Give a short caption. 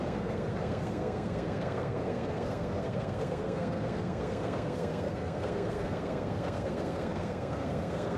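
Double-stack container freight cars rolling across a high steel trestle bridge.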